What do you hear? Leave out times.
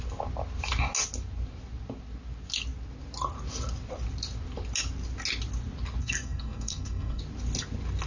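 A person chewing a mouthful of peanut butter sandwich on soft white bread, close to the microphone: irregular wet clicks and smacks of the mouth.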